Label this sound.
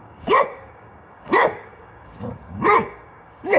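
dog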